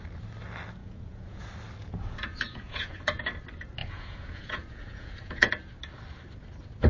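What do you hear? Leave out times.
Hand work under a truck: scattered light clicks and taps of tools and parts.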